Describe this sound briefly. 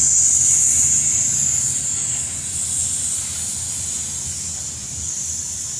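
The tail end of a slow-moving freight train of hopper cars rolling by.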